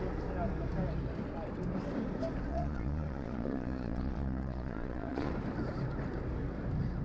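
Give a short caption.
A boat's engine running steadily, with muffled voices in the background.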